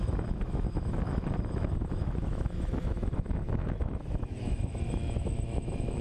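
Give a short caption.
DJI Phantom quadcopter's electric motors and propellers whirring steadily, heard close up through the camera it carries, as it hovers low and sets down on the grass.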